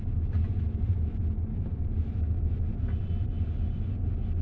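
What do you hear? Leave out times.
Excavator's diesel engine running steadily, a deep continuous rumble heard from inside the operator's cab.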